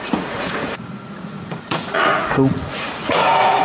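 A metal rock slider clanks once against the truck's underside as it is being fitted, a sharp knock with a short metallic ring, after a lighter click a couple of seconds earlier.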